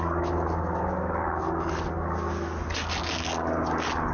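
Velcro straps being handled and fastened around the rail of a camper's roll-out awning: rubbing, rustling and short tearing sounds, with bursts at the start and again about three and four seconds in, over a steady low hum.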